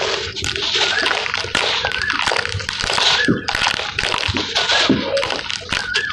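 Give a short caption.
Hands crushing and crumbling a packed cake of dry cement powder in a plastic basin. Crumbs and powder pour with a gritty hiss, broken by frequent sharp cracks and snaps as clumps break apart.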